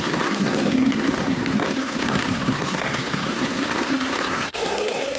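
Water and uncooked rice sloshing and rattling inside a plastic radiator coolant reservoir as it is shaken hard by hand, the rice grains pattering against the plastic walls as they scour away the grime inside.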